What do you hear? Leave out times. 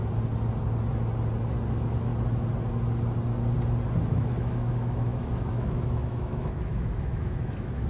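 Cabin noise of a Mercedes-Benz car cruising at very high speed, around 180 km/h: a steady low engine drone over tyre and wind rush.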